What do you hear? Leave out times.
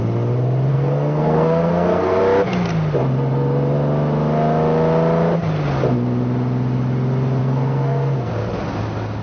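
Triumph TR6's 2.5-litre straight-six, on triple Dellorto carburettors with a fast road cam, pulling hard from the open cockpit.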